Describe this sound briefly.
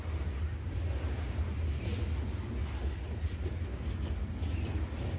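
Covered hopper cars of a freight train rolling past close by: a steady low rumble of steel wheels on rail, with clicks as the wheels pass over rail joints.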